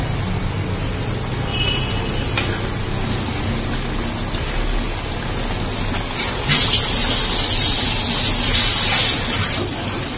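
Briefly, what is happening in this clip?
Battered potato and cauliflower pakoras deep-frying in hot oil in an aluminium kadhai.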